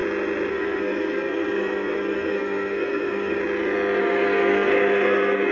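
Wideband powerline noise analyzer's speaker giving a loud steady buzz with hiss: the electrical noise it picks up from an unfiltered household mains outlet. It grows a little louder about three and a half seconds in.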